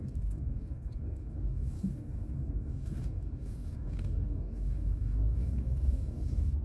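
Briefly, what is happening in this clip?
Inside a car driving slowly along a town street: a steady low rumble of engine and tyres.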